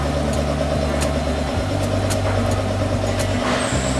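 Steady low hum of workshop machinery running, with light metallic clicks as a hex key works a bolt in a steel die plate. A short scrape near the end as a hand slides along the plate.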